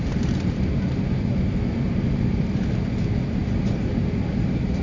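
Airbus A380 jet engines running at idle, heard inside the cabin as a steady low rumble with a faint high whine. A few faint clicks sound over it.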